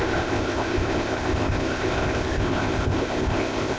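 GM GMT-800 pickup's V8 idling steadily, heard inside the cab with the air-conditioning blower running.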